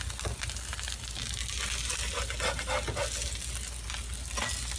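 Blueberry pancakes sizzling faintly on a hot griddle, a fine crackle with scattered small clicks over a steady low hum. A metal spatula scrapes and taps against the griddle as it lifts a pancake near the end.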